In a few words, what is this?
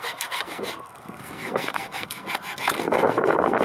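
hacksaw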